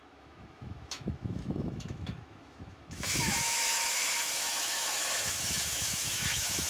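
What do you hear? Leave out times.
Handheld plasma cutter cutting steel plate at 75 psi and 38 amps. A few knocks come first.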